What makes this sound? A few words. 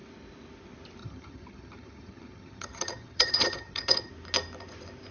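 rice cracker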